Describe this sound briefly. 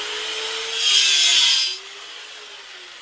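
Handheld angle grinder spinning up with a rising whine.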